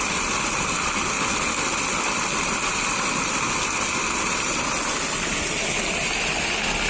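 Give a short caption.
Fountain water jets splashing down onto a stone sculpture and into the basin.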